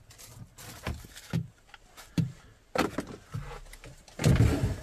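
Plastic A-pillar trim in a Dodge Ram pickup cab being pulled off the windshield pillar: a string of light clicks and knocks from the trim and its clips. A louder snap and clatter comes near the end.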